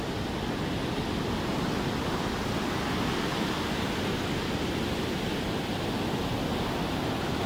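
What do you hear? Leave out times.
Heavy surf breaking on a sandy beach: a steady rushing roar of waves that swells louder and eases off as each set rolls in.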